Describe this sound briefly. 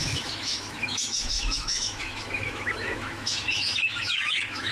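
A breeding-room flock of budgerigars chattering, warbling and squawking all at once in a dense, continuous twitter: the courtship calls of budgies in breeding condition.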